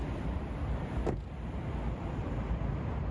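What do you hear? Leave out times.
Mazda CX-30's SkyActiv-X 2.0-litre four-cylinder engine idling cold, heard at the tailpipe as a steady low exhaust rumble.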